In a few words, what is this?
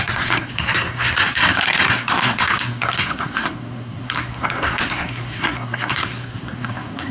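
plastic bag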